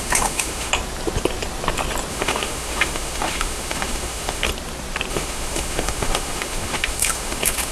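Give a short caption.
Close-up chewing and biting of soft cream-cheese-filled mochi rice cakes (chapssaltteok), with many small mouth clicks running throughout.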